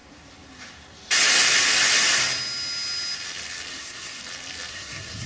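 A theatre sound system cuts in with a sudden loud hiss about a second in. After about a second the hiss settles to a lower, steady level, with a low hum growing near the end.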